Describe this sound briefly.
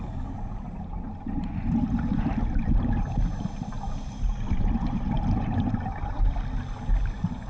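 Scuba diver breathing through a regulator underwater, heard through the camera's housing: a hissing inhale.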